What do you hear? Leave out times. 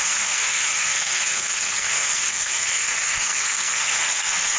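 Pieces of small carp sizzling steadily as they fry in hot oil in a metal kadai: an even, high hiss.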